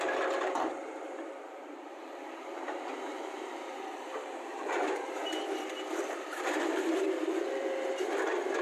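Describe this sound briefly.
A Hyundai crawler excavator's diesel engine runs steadily.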